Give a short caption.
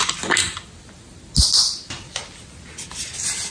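Hard plastic toy containers being handled: scattered clicks, taps and small rustles.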